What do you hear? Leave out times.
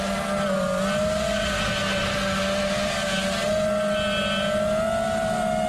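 Racing quadcopter's four brushless motors (Turnigy 2205 2300 KV) spinning 5-inch three-blade propellers, heard from the onboard camera: a steady buzzing whine whose pitch rises and falls irregularly as the throttle changes, over a low rushing noise.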